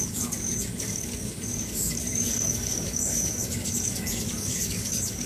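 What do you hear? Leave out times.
Many hummingbirds swarming a feeder: the hum of their wings, with scattered high chip calls.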